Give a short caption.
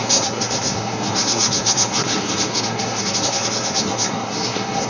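Fine-tip Fudepen brush pen stroking over glossy photo-quality paper.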